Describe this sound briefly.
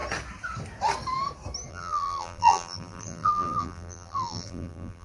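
Young American Staffordshire Terriers whimpering and yipping as they play-fight: a string of short, high, sliding cries.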